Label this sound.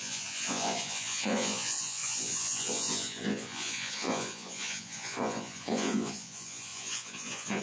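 spatula and pan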